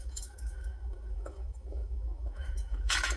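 Soft handling of the fabric bag and its plastic Wonder Clips: faint rustles and small clicks over a low steady hum, with one brief louder rustle about three seconds in.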